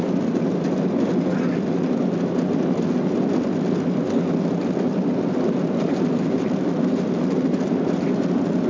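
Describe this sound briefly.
Steady low rumble of engines and airflow heard inside the cabin of a Boeing 737-800 taxiing on a rain-soaked airport surface, holding an even level without spooling up.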